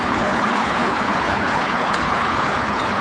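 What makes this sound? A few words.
wind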